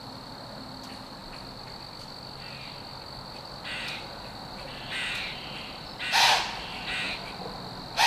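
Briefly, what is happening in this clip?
Crows cawing in the woods.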